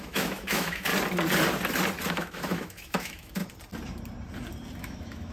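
Dry eggshells crunching and crackling as gloved hands crush and stir them in a plastic wheelbarrow: a dense run of small cracks for about four seconds, then softer.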